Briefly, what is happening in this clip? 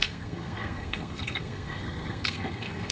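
Close-miked chewing of a mouthful of pork fried rice.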